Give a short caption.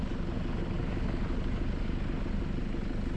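Nissan Patrol Y61 4x4 engine running steadily as it drives slowly along a dirt forest track, a continuous low drone.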